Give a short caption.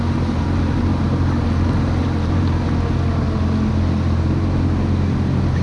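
Yamaha jet boat's engine running steadily at low speed, a constant low hum, with water and wind noise over it.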